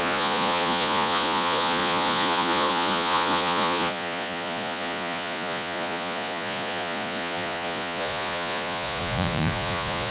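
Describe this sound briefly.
Shallow rocky stream running steadily.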